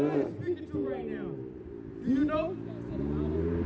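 A car passing on the street, its engine growing louder over the last second, with short fragments of a man's voice.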